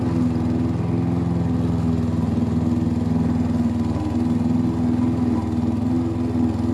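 Petrol Stihl lawn mower's engine running under heavy load as it mulches tall, bushy grass, with a steady engine note. The engine is near its limit and not quite coping with the dense grass.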